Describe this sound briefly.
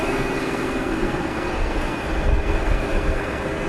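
Running sound inside a Keio 7000-series field-chopper electric train: wheels rumbling on the rails with steady machine tones from under the floor.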